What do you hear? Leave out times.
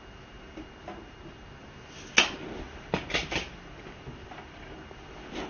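A few short, sharp clicks over faint room tone.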